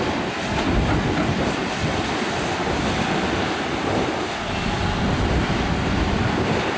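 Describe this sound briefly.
Heavy earthmoving machinery at work.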